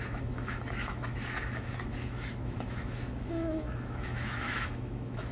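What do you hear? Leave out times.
Kinetic sand and a small plastic sand mold being handled.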